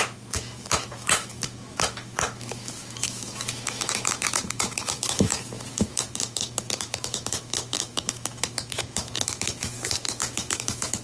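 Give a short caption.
Fingernails tapping on a small plastic tub.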